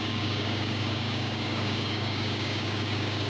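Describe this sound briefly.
E-One Aerialcat ladder truck's diesel engine running steadily to drive its fire pump during a pump test, with the rush of water jetting from a portable monitor.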